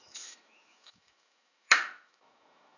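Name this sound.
paint spray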